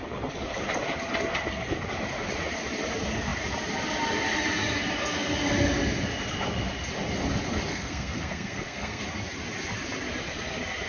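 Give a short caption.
South Western Railway Class 455 electric multiple unit pulling out of the platform, its wheels running over the rails with a steady rumble and faint clicking.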